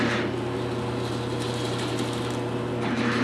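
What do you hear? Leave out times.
Drill press running with a 7/8-inch Forstner bit boring a shallow hole, set by a depth stop, into a hardwood frame.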